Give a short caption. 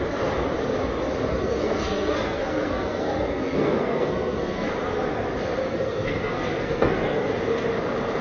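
Steady rumbling background noise of a large indoor arena hall, without a clear rhythm.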